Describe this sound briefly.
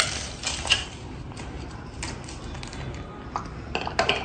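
A few light clicks and taps as a baby monkey handles fruit on a plastic plate resting on a glass tabletop.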